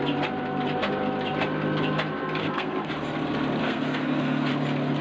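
Locally made (desi) diesel engine running steadily, driving a grinding mill through a long flat belt; the engine's hum is overlaid by the mill's rattling and a stream of sharp clicks that thin out about three seconds in.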